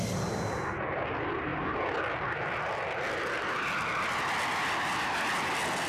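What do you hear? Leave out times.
F-16 jet engine.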